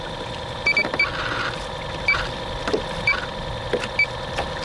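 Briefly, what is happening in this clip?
A boat's motor running steadily with a constant whine, and faint scattered ticks and knocks over it.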